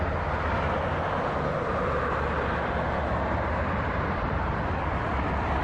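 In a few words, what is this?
vehicle engine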